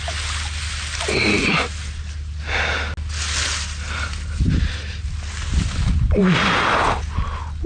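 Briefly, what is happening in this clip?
A man breathing hard in gasps.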